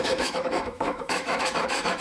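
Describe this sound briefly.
Hand file stroked back and forth over the tip of a yew recurve bow limb, rounding and narrowing it into an upturned nock.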